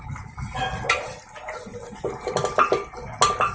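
Thick mashkalai dal with spinach simmering in an aluminium karahi, bubbles plopping and popping at irregular intervals. A sharp clink at the very start is the loudest sound.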